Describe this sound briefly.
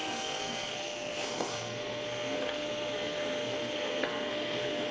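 Table saw running steadily while its blade crosscuts walnut stock on a segment-cutting sled. The sound brightens and grows harsher several times as the blade passes through the wood.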